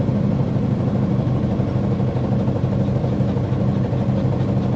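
Typhoon, a Romney, Hythe & Dymchurch Railway 15-inch gauge steam locomotive, working slowly along with its train: a steady low hum that pulses rapidly.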